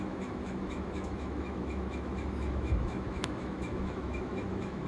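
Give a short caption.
Soft rubbing of fingers pressing the sealed edges of folded dough pastries on a rolling board, over quiet room tone.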